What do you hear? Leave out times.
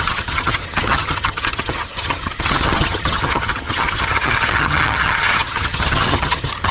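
A mountain bike being ridden down a snowy trail: a steady rush of tyre noise with constant clicking and rattling from the bike, over a low rumble of wind on the microphone.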